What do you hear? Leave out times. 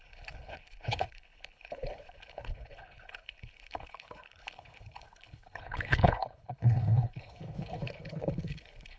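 Rough seawater sloshing and gurgling close to the microphone, with irregular splashes.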